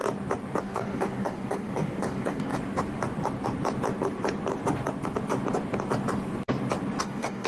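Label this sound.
pop-it toy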